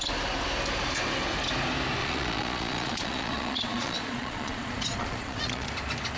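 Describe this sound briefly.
Caged pet finches chirping in short, high calls that come in quick spells, with sharp clicks and brief wing flutters from birds moving about the cage.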